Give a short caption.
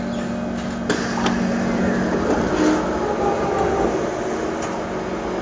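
Singapore MRT train standing at the platform, its onboard equipment giving a steady hum.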